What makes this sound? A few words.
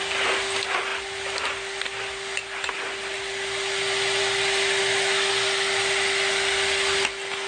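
vacuum cleaner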